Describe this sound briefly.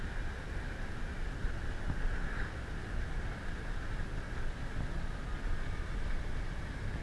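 Steady road and engine noise of a moving vehicle on the road, with wind rushing over the microphone.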